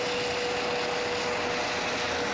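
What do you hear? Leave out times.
Airbus H135 P3 helicopter with twin Pratt & Whitney PW206B3 turboshaft engines flying overhead, its turbines and rotors running loud with a steady whine.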